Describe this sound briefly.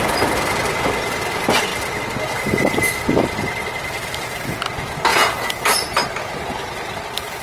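Diesel train running past and moving away.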